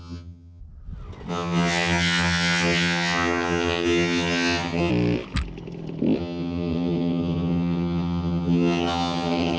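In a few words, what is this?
dirt bike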